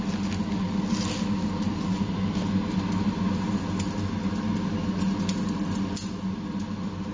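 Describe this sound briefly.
Dry bihon rice-vermicelli blocks crackling and crunching in irregular bursts as they are broken up by hand over a wok. A steady low hum runs underneath.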